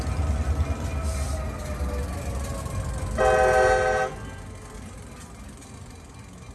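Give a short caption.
New York & Atlantic Railway GP38 diesel locomotives running past close by, their engine rumble fading as the train pulls away.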